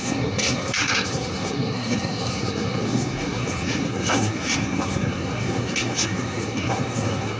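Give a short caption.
Scattered clicks and knocks with light rubbing as a truck's air dryer cartridge is worked loose and unscrewed by gloved hands.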